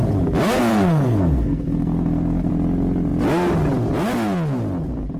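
2011 Suzuki GSX-R 1000's inline-four engine revving through an aftermarket Racefit slip-on exhaust: two pairs of quick throttle blips, each rising in pitch and dropping back to idle. It then idles steadily, fading away near the end.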